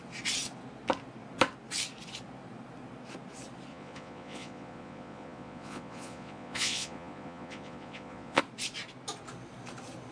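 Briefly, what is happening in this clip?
Kitchen knife trimming the stem ends off okra pods on a paper-covered wooden cutting board: irregular sharp knocks as the blade cuts through the pods onto the board. A few short rustles of the paper sheet come as the pods are handled.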